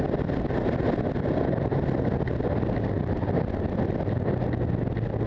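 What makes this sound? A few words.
motorcycle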